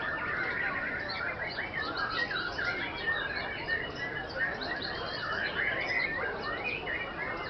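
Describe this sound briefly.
Many caged songbirds singing at once in a contest: a dense, continuous tangle of overlapping chirps and trills.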